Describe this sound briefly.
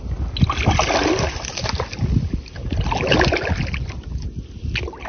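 Small handheld kayak paddles (backwater assault paddles) pulling through shallow creek water.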